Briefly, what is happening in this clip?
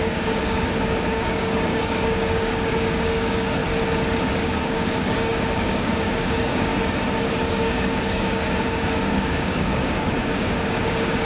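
Steady road and engine noise of a vehicle driving through a road tunnel, heard from inside the vehicle.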